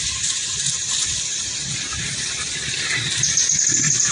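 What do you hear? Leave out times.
Outdoor wildlife ambience.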